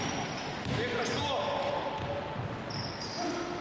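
Basketball shoes squeaking in short chirps on a wooden court floor, with a basketball bouncing, in an echoing sports hall.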